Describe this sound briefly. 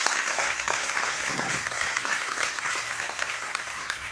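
Audience applauding.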